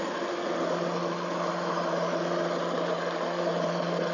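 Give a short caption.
A 1200 W handheld immersion blender running steadily, its blades puréeing a thick vegetable soup in a pot, with a low hum and a high whine.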